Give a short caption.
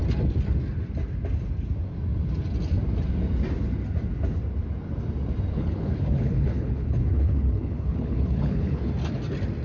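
Container freight wagons rolling past at close range, with a steady rumble of wheels on rail.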